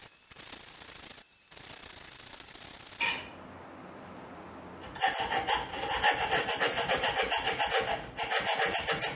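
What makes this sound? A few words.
hacksaw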